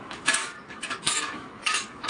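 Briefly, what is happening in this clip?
Small steel foot plates clinking as they are handled and set under square steel-tube legs: about a dozen short, light metallic clinks in small clusters.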